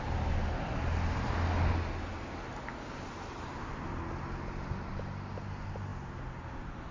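Road traffic going by, with a vehicle passing loudest about two seconds in and a steady low engine hum after it.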